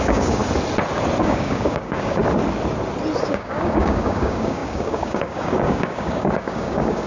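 Aerial firework shells bursting in quick succession: irregular bangs, several a second, over a continuous rumble and crackle.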